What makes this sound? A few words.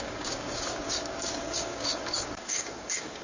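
ratchet wrench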